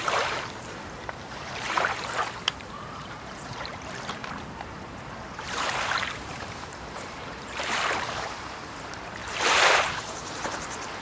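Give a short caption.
Water washing against a shore: a steady low rumble.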